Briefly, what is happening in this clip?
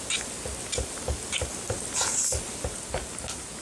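Silicone whisk stirring thick cream-cheese batter in a glass bowl: faint, irregular soft taps and squelches.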